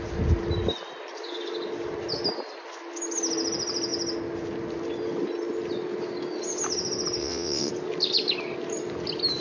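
Songbirds singing: two trills of fast repeated high notes, about three and seven seconds in, with short chirps between. Under them runs the steady hum of the e-scooter's electric motor, and there is a brief low bump near the start.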